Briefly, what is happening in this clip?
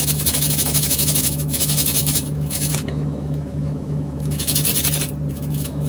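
Garlic cloves being grated on a clear plastic grater: fast, fine scratching strokes, broken by several short pauses.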